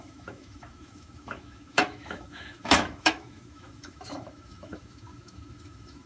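Metal potato masher mashing drained boiled potatoes in a steel pot: scattered clinks and clanks of metal on metal, loudest in a cluster of three about two to three seconds in.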